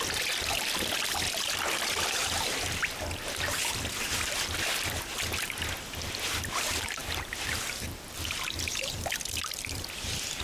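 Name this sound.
water splashing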